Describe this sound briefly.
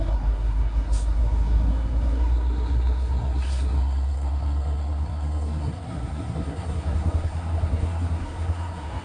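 A BNSF SD70MAC diesel-electric locomotive running at speed close alongside, heard from a pacing car: a steady heavy engine rumble with wheel and rail noise.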